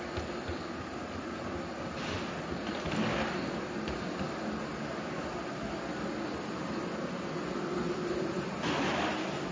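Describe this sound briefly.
Steady mechanical drone and rumble inside an airport jet bridge as it is walked through, with scattered footsteps and knocks on the bridge floor.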